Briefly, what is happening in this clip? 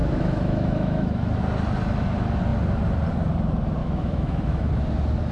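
Small motorcycle being ridden in traffic, with a steady low rumble of engine and riding noise. The engine's pitch rises a couple of times as it speeds up.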